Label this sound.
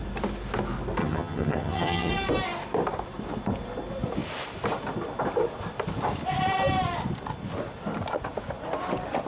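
goat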